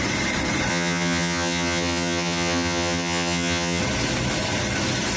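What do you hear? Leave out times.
Steady hum and hiss of a stove heating a pan of soup broth as it comes to a boil.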